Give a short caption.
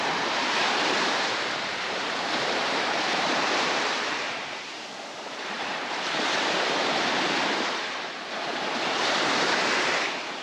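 Baltic Sea surf breaking on a sandy beach.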